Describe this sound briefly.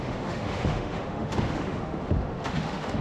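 Water splashing and lapping against a kayak's hull as it moves across the ocean.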